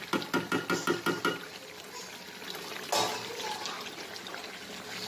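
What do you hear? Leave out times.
A spatula stirring and scraping a karahi of chicken and potato curry: about eight quick strokes in a row.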